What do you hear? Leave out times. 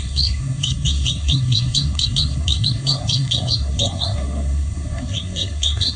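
Small black chick peeping.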